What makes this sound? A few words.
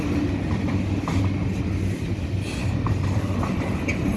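freight train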